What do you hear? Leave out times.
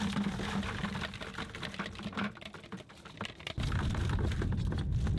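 Live spot prawns being shaken out of a wire-mesh prawn trap into a bucket: a dense, irregular patter of clicks and rattles as the prawns drop and the mesh knocks.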